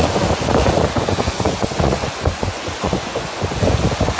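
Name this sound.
surf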